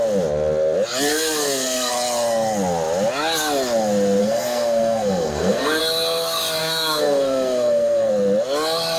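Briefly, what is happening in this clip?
Two-stroke chainsaw cutting crosswise through a squared log.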